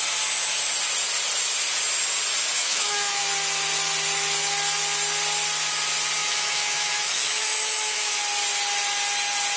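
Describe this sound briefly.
CNC router spindle running at speed while its bit cuts a pass through cedar fence board: a steady high whine over a rushing cutting noise.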